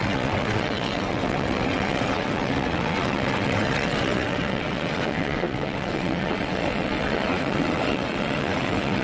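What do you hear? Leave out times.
A train of passenger coaches hauled by diesel locomotive D1661 'North Star' passing close by, wheels running steadily on the rails as the coaches go by and draw away.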